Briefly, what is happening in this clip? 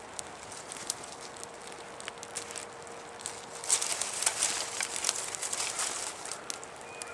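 Small twig campfire crackling and hissing, with irregular snaps and a couple of sharp pops.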